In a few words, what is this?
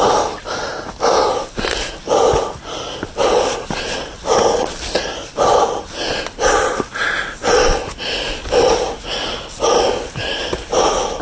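breathing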